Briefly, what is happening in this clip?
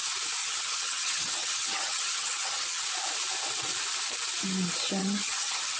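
Diced potatoes and chopped onion sizzling steadily in hot oil in a nonstick frying pan.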